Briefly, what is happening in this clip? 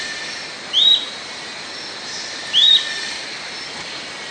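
Atlantic royal flycatcher calling.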